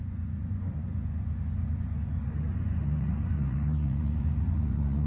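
Off-road vehicle engine running under load, a low steady rumble that grows gradually louder.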